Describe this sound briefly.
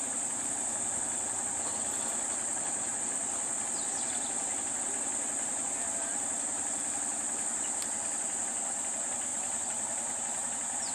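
Steady high-pitched insect drone over idling vehicle engines.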